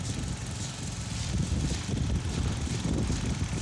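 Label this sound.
truck engine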